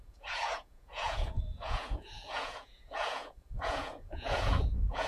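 Streams of goat's milk squirting by hand from the teat into a partly filled plastic bottle, a hissing spurt about twice a second.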